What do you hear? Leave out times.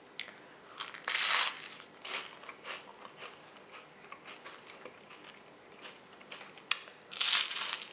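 A dry Weet-Bix wheat biscuit being broken and crumbled by hand into a bowl of yogurt: crisp crunching and crackling.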